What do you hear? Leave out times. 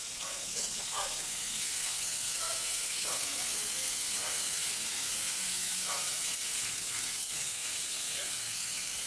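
Prawns and green chillies frying in a little oil in a wok, a steady sizzle, with faint scrapes of a spatula stirring them now and then.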